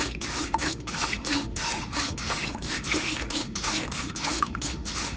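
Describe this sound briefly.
Cow being hand-milked into a stainless steel pail.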